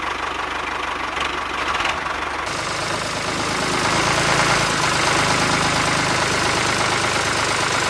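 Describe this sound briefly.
Miniature DIY tractor's motor running steadily with a low, engine-like chugging drone.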